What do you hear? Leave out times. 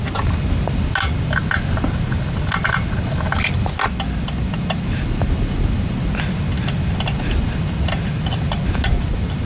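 Hands handling electrical cable, wire ends and a plastic terminal block, giving scattered sharp clicks, taps and rustles over a low steady background rumble.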